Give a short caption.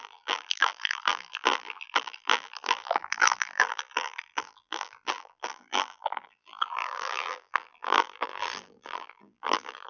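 Close-miked crunching of ice chunks coated in matcha powder as they are bitten and chewed.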